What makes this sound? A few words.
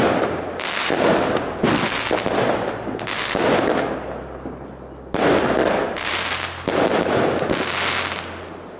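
firework battery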